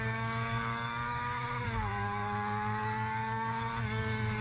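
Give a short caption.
Sport motorcycle engine at track speed, its pitch climbing and falling as the rider works through the gears.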